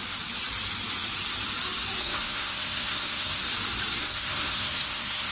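A steady, even hiss, with one sharp knock right at the start.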